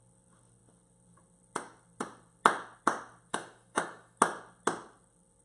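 A man clapping his hands eight times, about two claps a second, starting a little under two seconds in.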